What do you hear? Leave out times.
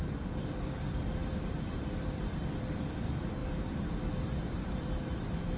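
Airliner cabin noise: a steady, deep rush of air and engine noise with a faint steady hum above it.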